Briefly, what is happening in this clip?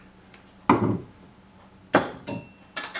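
Metal hand tools clinking as a wrench is picked up from among other tools on a worktable.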